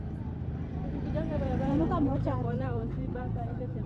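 A motor vehicle engine running steadily at low revs, a little louder in the middle, with people's voices over it.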